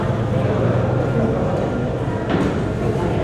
Maxcanú - Mexique
Ambiance sonore à l'intérieur du marché couvert
Maxcanú, Yucatán, México, 21 October 2021